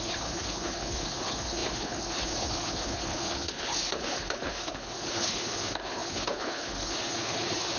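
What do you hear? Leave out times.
Hammer striking the sheet metal of a Nissan NV350 van's dented front face panel from behind, knocking the crushed panel back out.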